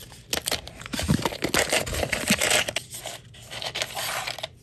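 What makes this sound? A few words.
foil packaging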